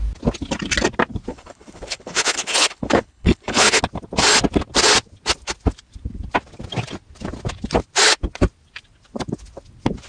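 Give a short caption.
Irregular clicks, taps and scrapes of tools and small parts being handled.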